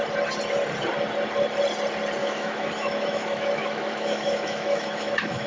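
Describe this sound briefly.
Wood lathe running with a steady hum while a hand-held chisel scrapes and cuts the spinning wooden bed leg, a continuous rasping scrape.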